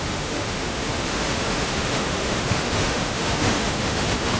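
Steady wind rush on the microphone of a motorcycle moving at road speed: an even hiss with no clear engine note.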